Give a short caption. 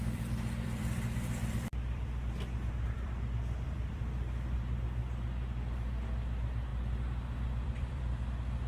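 Diesel semi-truck idling: a steady low engine drone.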